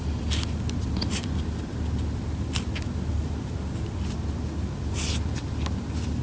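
Crochet hook and yarn being worked by hand: faint rustles and a handful of short scratchy strokes, the longest about four and a half seconds in, over a steady low hum.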